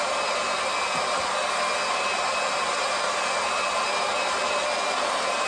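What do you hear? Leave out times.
A pump running steadily, draining water out of a water heater tank, a constant motor hum and whir.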